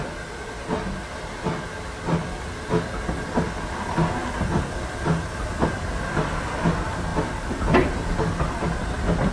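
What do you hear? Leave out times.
Steam hissing from a 1938 Hudswell Clarke 0-6-0 saddle tank steam locomotive as it moves slowly with its coaches.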